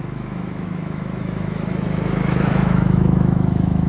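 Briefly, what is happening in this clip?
A motor vehicle passing close by.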